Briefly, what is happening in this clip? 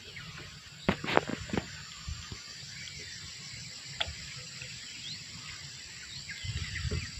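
Steady, high-pitched, pulsing chorus of insects.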